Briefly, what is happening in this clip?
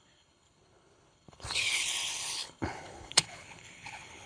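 Fishing reel during a cast: a click.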